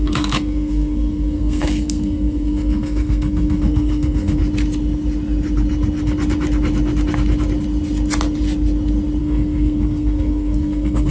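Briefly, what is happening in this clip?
Wax crayon rubbing and scraping on paper in short strokes as a leaf and stem are coloured in, over a steady low hum, with a few light taps.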